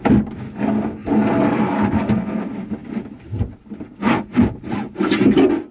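A large blue panel being worked loose and pulled up out of a motorhome shower cubicle, scraping and knocking against the cubicle walls. A long rubbing scrape runs through the middle, then a few sharp knocks near the end before it stops abruptly.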